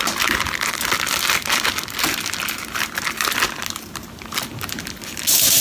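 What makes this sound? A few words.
plastic bag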